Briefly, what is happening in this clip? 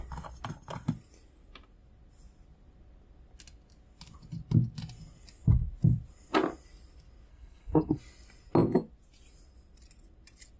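Scattered clicks, taps and rattles of small hard objects being handled.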